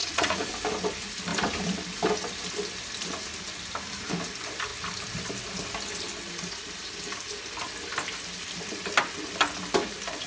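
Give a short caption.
Kitchen tap running in a spray into a stainless steel sink while a bunch of long beans is rubbed and rinsed by hand, with scattered splashes and knocks of the beans against the sink.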